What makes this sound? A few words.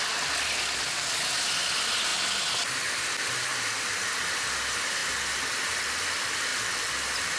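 frying meat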